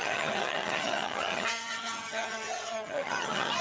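A vehicle horn sounds one steady note for about a second and a half near the middle, over crowd chatter and shouting in the street.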